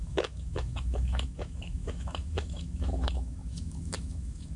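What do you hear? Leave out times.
Close-miked chewing and biting of spicy fried chicken and fried rice, with many sharp crunches in quick succession over a steady low rumble.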